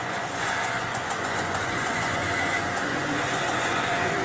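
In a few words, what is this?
hair clipper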